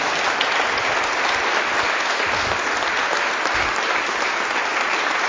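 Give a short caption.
Audience applauding steadily.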